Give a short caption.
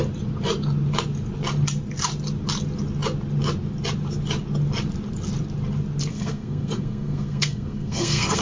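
Close-miked eating by hand: wet chewing and lip smacks of rice and spinach curry, a steady stream of short clicks.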